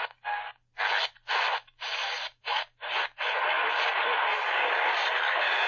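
Tecsun PL-380 portable radio's speaker as it is tuned up the AM medium wave band: short bursts of static and station audio broken by brief silences on each tuning step, then a steadier stretch of noisy AM reception on 570 kHz from about three seconds in.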